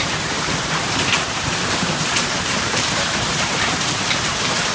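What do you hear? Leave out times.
Heavy hail falling: a dense, steady pelting of hailstones on the ground, with many sharp ticks from individual stones striking hard surfaces.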